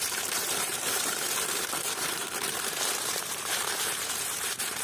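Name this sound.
crinkling material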